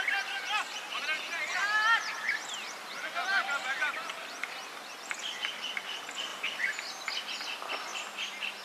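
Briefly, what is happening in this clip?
Outdoor ambience of birds chirping and calling, with faint distant voices.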